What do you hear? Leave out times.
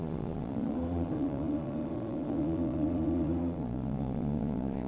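Solaris Urbino 10 city bus's Cummins ISB6.7 diesel engine running, heard from inside the passenger cabin.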